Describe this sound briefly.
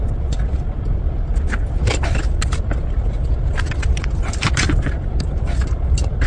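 Small metal RC car parts, screws and hand tools clicking and tapping as they are handled and set down on cardboard, over a steady low hum.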